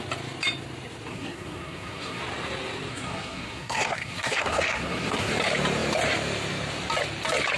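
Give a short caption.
Metal spoon scraping and clinking against an aluminium pot as grilled pork salad is tossed with its seasoning.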